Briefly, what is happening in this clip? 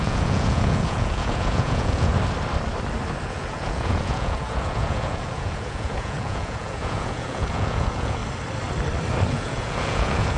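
Wind rushing and buffeting over the microphone of a motorcycle at speed, mixed with the motorcycle's running engine and tyre noise on the road.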